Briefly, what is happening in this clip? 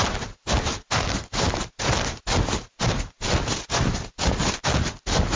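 Sneakers stepping quickly on grass.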